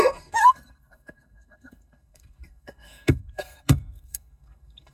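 A laugh trails off at the start; then, after a quiet pause, noodle-eating mouth sounds: faint clicks and two sharp slurping smacks about three and four seconds in.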